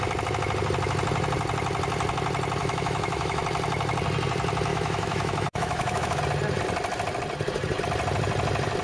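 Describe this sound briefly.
Hydraulic guardrail-post drilling machine at work, its engine running under load as the drill rod bores into the ground: a steady, dense mechanical clatter.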